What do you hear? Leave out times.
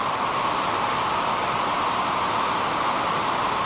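Steady, loud rushing noise of steelmaking plant around an oxygen-blown LD converter, even and unbroken, with no knocks or bangs standing out.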